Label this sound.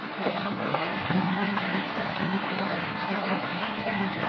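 bathtub filling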